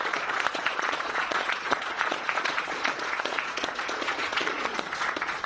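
Audience applauding: dense, steady clapping that tapers off at the very end.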